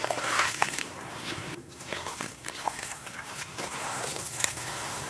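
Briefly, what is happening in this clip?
Handfuls of grainy red dirt being crumbled and squeezed by hand in shallow water: wet sloshing and squishing with gritty crackles, in irregular swells as the hands dip and press.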